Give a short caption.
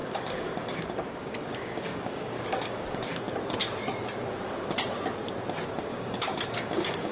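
Semi-automatic O-ring assembly machine with a pneumatic gripper running.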